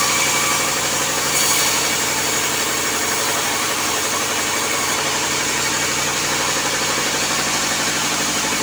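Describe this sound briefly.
A sawmill's vertical band saw runs steadily with a constant machine hum, its blade cutting through a timber slab that is fed along the table.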